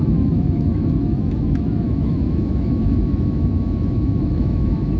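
Jet airliner cabin noise during the landing flare just above the runway: a steady low rumble of engines and airflow, with a thin engine whine that dips slightly in pitch about two seconds in.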